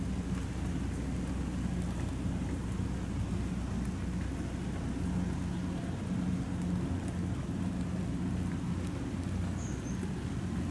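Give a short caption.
Steady rain falling, with the Kubota DC108X rice combine harvester's diesel engine running steadily underneath as it cuts rice.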